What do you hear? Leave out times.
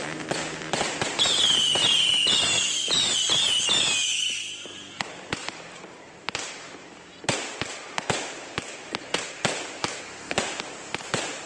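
Aerial fireworks going off. First a dense rush with high falling whistles.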